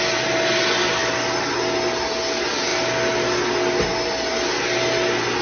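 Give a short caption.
Corded upright vacuum cleaner running steadily while pushed over carpet, its motor hum wavering slightly as it moves. A few faint ticks sound along the way.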